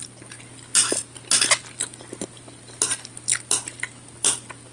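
Metal fork scraping and clinking against a glazed ceramic plate while picking up chicken and rice: a series of short scrapes and clicks, several seconds' worth, with short pauses between.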